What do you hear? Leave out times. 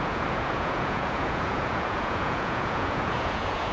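Steady rush of a mountain stream over rocks.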